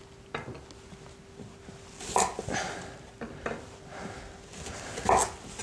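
Knife chopping pumpkin into chunks on a cutting board: separate sharp knocks as the blade goes through and hits the board, the loudest about two and a half and five seconds in, with softer cuts between.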